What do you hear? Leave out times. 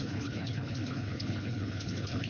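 Hot oil sizzling in a wok with spices, with many small crackles and pops over a steady low hum.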